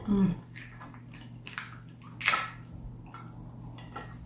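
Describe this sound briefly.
Cooked crawfish shells cracked, snapped and pulled apart by hand, about a dozen sharp cracks spread irregularly, with wet sucking and smacking as the meat and juices are eaten from the shell.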